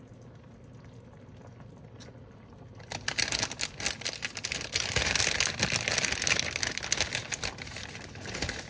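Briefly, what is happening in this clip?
Mala tang broth boiling hard in a stainless steel pot, with steady bubbling.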